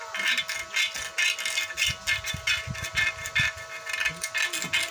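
Metal tool scraping rust and scale out of the seal-seat recess of a water pump housing, in quick, irregular strokes, a few a second, starting about half a second in. This is the recess being cleaned before a new ceramic seal seat is fitted.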